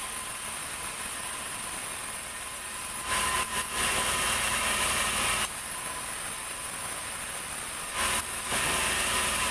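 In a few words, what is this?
band saw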